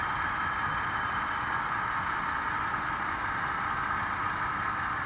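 Model locomotive sound decoder playing an ALCO 251 turbocharged diesel prime mover at idle with the throttle closed, through the locomotive's small onboard speaker, giving a thin, hissy, steady engine sound.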